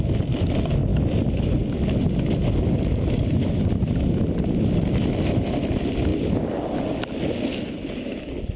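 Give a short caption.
Wind rushing over an action camera's microphone on a fast snowboard run.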